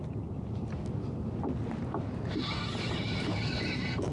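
Fishing reel being cranked as a hooked fish is reeled in toward the kayak, a whirring that starts about halfway through and stops near the end, over a low steady rumble of wind on the microphone, with a few faint knocks.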